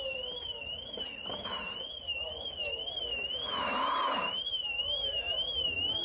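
A car alarm warbling rapidly up and down in pitch, about three times a second, sounding continuously at a collision scene. Bystanders' voices are faintly heard underneath, with a louder rush of noise about three and a half seconds in.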